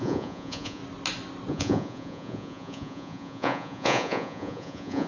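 Handling noise from the plastic robot chassis and a screwdriver on a tabletop: about five light clicks and taps, the loudest a little after three and a half seconds in.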